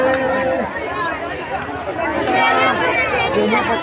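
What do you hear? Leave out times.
A crowd of many people talking at once, overlapping voices with no single speaker standing out.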